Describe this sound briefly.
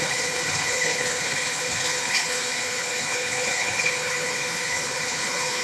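CNC router's electric spindle running at speed while its bit carves a wooden relief panel: a steady high whine over the hiss of cutting, with a few short ticks.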